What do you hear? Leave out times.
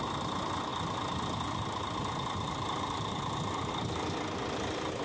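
Mercedes-Benz Axor truck's diesel engine idling steadily while still cold, at about 36 degrees.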